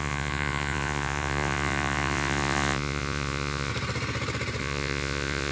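Diesel farm tractor engine running steadily under load with an even, rapid chugging beat. Its tone shifts slightly about halfway through.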